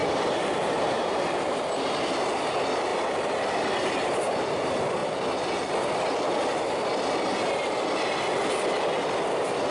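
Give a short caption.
A long JR Freight container train hauled by an EF210 electric locomotive passes at speed.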